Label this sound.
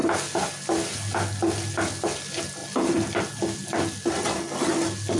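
stirring spatula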